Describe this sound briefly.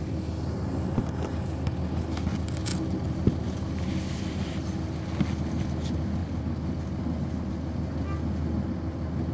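A 1999 NovaBus RTS transit bus with a Cummins ISC diesel engine, heard from on board as a steady low engine drone.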